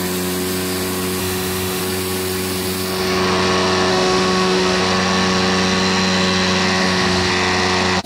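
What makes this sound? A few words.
electric hum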